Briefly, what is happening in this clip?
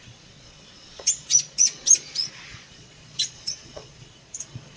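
Argentine black and white tegu eating a pinky mouse.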